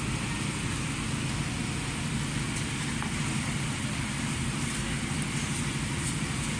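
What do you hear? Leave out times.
Cakoi dough sticks frying in a large tray of hot oil, sizzling steadily over a constant low roar, with a few light clicks.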